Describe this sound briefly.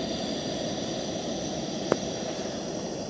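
Steady hissing noise.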